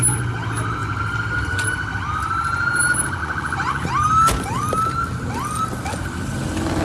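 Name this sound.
police siren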